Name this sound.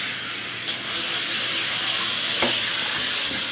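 slot car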